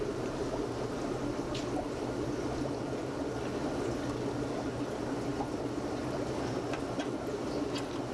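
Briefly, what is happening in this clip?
Steady bubbling and trickling of water from aquarium filters and air lines, over a constant hum, with a few faint clicks.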